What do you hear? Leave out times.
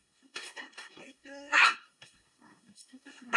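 A small chihuahua barking.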